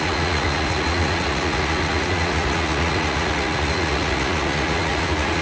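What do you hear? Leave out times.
Steady drone of running machinery in a ship's engine room: a low hum with an even noise over it and a faint high whine.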